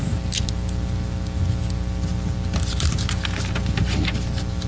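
Thin Bible pages being leafed through at a pulpit: faint papery rustles and soft ticks, one about half a second in and a cluster of them between about three and four and a half seconds.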